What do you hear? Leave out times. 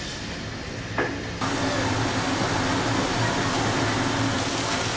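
Steady machine hum with a low drone under a noisy background.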